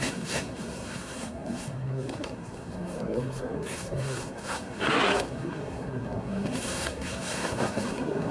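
Handling noise: clothing rubbing and brushing against the phone's microphone, with scattered small clicks and one louder rustle about four and a half seconds in.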